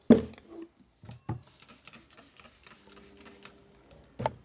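Plastic bottles knocking on a wooden cabinet top as they are lifted off, then a hissing spray of cleaner squirted in quick pumps for about two seconds, and one more knock near the end.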